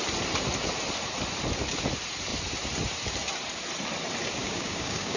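Heavy rain mixed with hail falling in a steady, dense rush, with faint scattered ticks of hailstones striking.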